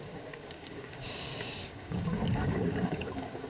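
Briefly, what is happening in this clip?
Scuba diver breathing through a regulator: a short hiss from the demand valve on each inhale.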